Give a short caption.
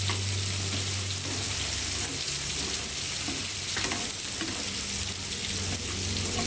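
Eggplant and minced pork stir-frying in a nonstick wok, sizzling steadily.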